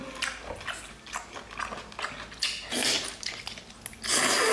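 Close-up wet eating sounds of octopus tentacles in sauce being chewed and sucked in, with small clicks and smacks and a louder, longer slurp near the end.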